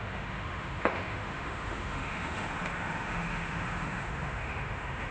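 One sharp click about a second in, as the metal ribs of an automatic umbrella are handled, over a steady background rumble.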